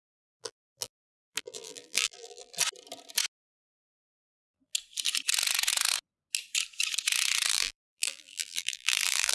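Small magnetic balls clicking and snapping together: a few single clicks, a stretch of irregular clattering, then three long bouts of dense rattling from about five seconds in, as a heap of balls is shuffled and rolled against one another.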